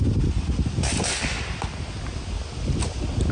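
A recurve bow shot: the released string and arrow give a sharp snap about a second in, among a few fainter knocks. Wind rumbles on the microphone throughout.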